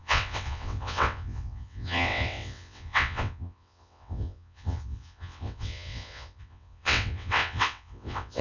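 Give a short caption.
Plastic pry pick worked along the seam of a Samsung Galaxy Book's aluminium bottom cover: a string of sharp clicks and snaps as the cover's clips pop loose, with scraping of the pick and hands on the case between them.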